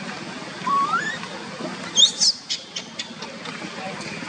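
Baby macaque calling: a rising squeal about a second in, then a shorter, higher, sharper squeak about two seconds in, followed by a few faint clicks, over a steady background hiss. The calls are typical of a hungry infant crying for its mother.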